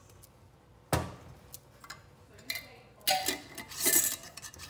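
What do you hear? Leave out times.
Herbal liquid poured softly from a stainless steel bowl into a glass mason jar.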